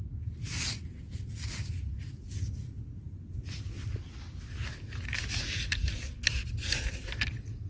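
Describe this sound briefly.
Gritty scraping and rustling of sandy soil being rubbed and dug.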